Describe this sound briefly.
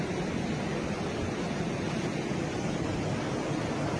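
Floodwater rushing in a fast, muddy torrent: a steady, unbroken noise of churning water.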